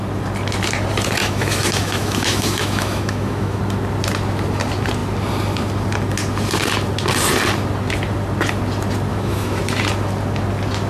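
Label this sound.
plastic wrap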